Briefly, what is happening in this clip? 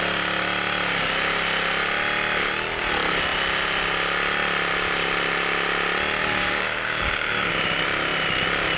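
Milwaukee M18 Fuel Sawzall cordless reciprocating saw cutting through dense, wet green wood with a heavy-duty wood blade, a steady rattling buzz of fast blade strokes under heavy load.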